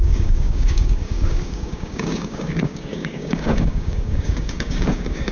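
Low rumble of a handheld camera being carried about, then a few scattered light clicks and knocks.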